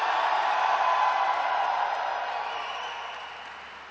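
Audience applauding and cheering, swelling up at the start and slowly dying away.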